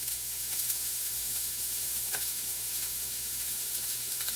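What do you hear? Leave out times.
Sliced onions sizzling in hot oil in a nonstick wok, with a wooden spatula scraping and tapping the pan as they are stirred.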